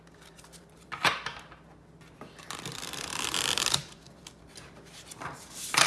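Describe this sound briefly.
Hand-shuffling a deck of matte-finish tarot cards.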